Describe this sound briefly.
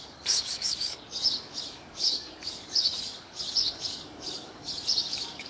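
Small birds chirping.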